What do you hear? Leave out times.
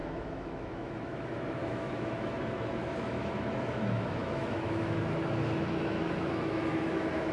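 Bus cabin noise: the Scania K410IB coach's engine running steadily, heard from inside, with a few long drawn-out tones that shift slowly in pitch.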